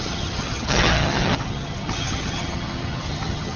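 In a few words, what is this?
diesel engine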